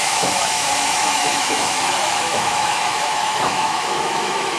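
Steam locomotive No. 1638 blowing off steam: a loud, steady hiss with a few faint knocks.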